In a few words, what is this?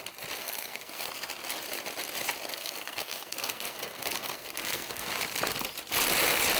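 packing paper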